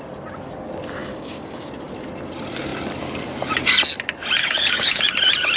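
Fishing reel buzzing fast and steadily as a big fish pulls line off it, starting with a sharp rattle about four seconds in; the fish is a sturgeon that has taken the live pike minnow bait.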